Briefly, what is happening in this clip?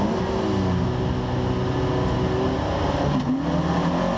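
Folk-race car's engine, heard inside the caged cabin, revving hard and climbing in pitch through the gears again and again.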